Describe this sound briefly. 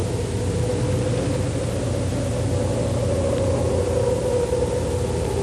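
Steady low engine rumble of a moving vehicle.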